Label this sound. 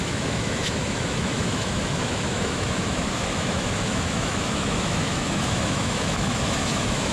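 waterfall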